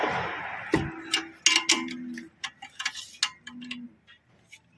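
A hiss fades out in the first second. Then come scattered light metallic clicks and clinks of hand tools and metal parts being handled, a few of them ringing briefly with a short note.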